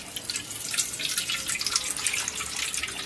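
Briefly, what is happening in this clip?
Water trickling and dripping off soaked puffed rice as a tilted steel bowl is drained, the hand holding back the rice.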